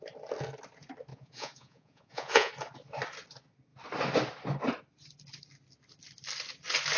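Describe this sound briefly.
A box of hockey cards and its packs being torn open by hand: repeated rips of cardboard and wrapper with crinkling, in irregular strokes.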